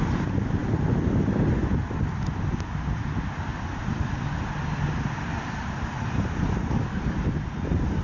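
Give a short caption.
Wind buffeting the microphone: a loud, uneven low rumble that rises and falls.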